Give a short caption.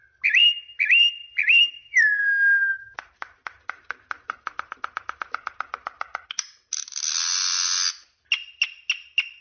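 Campo troupial (corrupião) singing: a long series of loud, clear whistled notes and phrases that slide up and down in pitch. Fast rattling runs of notes and several harsh, buzzy calls are mixed in.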